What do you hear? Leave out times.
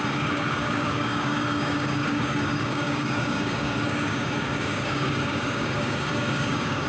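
Jet airliner engines running at idle: a steady rushing noise with a few constant whining tones.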